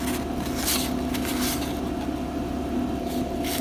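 Soft rustles and scrapes of a stack of 1991 Donruss baseball cards being squared up and fanned out in the hands, a few brief slides of card against card, over a steady low hum.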